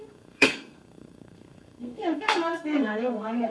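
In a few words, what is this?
dishwasher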